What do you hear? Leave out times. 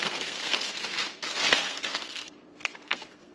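Plastic packaging and a nylon carry bag rustling and crinkling while being handled and unpacked from a box, full of small crackles and clicks.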